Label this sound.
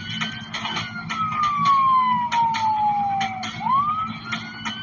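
police siren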